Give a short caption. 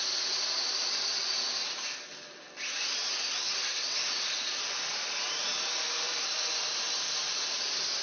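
A toy RC camera quadcopter's small electric motors and propellers run with a steady high-pitched buzzing whine.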